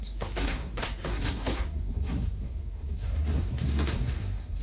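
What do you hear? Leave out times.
Kittens romping: a quick run of light taps and knocks.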